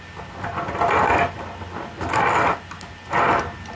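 K'nex plastic parts clicking and scraping as they are pushed and fitted together by hand: three short bursts, each about a third of a second long.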